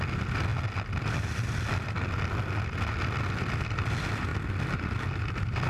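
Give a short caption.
Loud, steady rush of freefall wind buffeting the microphone during a freefly skydive, with a heavy low rumble.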